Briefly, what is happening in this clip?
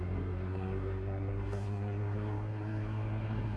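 2015 Kawasaki Ninja ZX-10R's inline-four engine running steadily at low road speed, a constant drone with a little wind and road noise, picked up by a helmet-mounted microphone.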